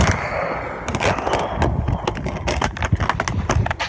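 Clothing rubbing and brushing against the phone's microphone, with a run of sharp, irregular clicks and knocks.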